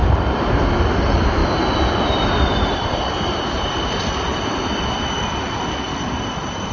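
Helsinki city tram running past on its street tracks: a steady rolling noise with a thin high whine, and a second whine that slides down in pitch about one and a half seconds in.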